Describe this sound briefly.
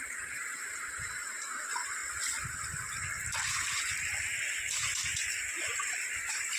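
River water sloshing and splashing as a mesh fish net is pulled and lifted by hand through shallow water, over a steady rush of flowing water. Several short splashes.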